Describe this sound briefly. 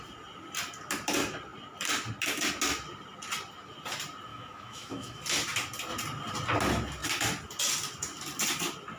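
Irregular clicks, knocks and rattles of a new refrigerator's shelves and drawers being handled and fitted, in quick clusters with short gaps, over a faint steady whine.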